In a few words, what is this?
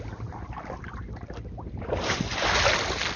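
water splashing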